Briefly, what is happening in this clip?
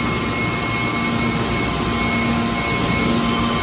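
Hydraulic power unit of a scrap-metal baler running with a steady hum and whine.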